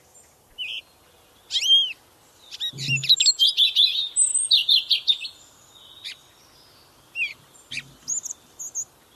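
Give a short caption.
Songbirds singing in repeated phrases of chirps, short whistles and quick trills, with pauses between the phrases.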